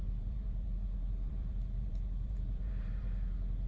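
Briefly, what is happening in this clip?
Mercedes-Benz GLE (W166) engine idling steadily, a constant low hum, with a few faint clicks.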